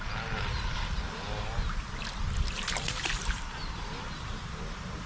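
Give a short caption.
Outdoor ambience by open water.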